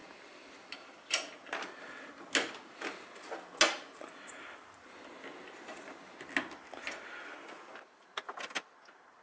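Cables and plastic connectors being handled and plugged in inside an open steel desktop computer case: scattered clicks and knocks a second or so apart over faint hiss, the sharpest about three and a half seconds in and a quick run of small clicks near the end.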